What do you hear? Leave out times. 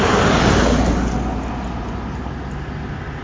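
Two cars driving past one after the other on rough asphalt.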